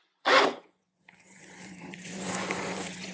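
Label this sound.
drill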